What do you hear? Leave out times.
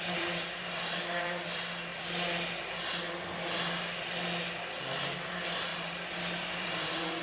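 High-pressure washer running without a break: a steady motor hum under the hiss of the water jet spraying against a ship's hull.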